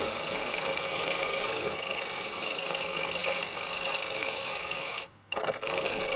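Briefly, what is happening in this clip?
A turning gouge cutting into a spinning wood blank on a lathe, roughing its corners down to round: a loud, continuous scraping hiss of the cut over the steady hum of the lathe.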